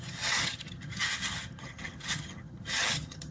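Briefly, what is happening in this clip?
A foil tea sachet crinkled and torn open, with light rustling and clicks.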